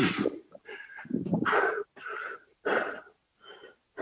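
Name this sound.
breathing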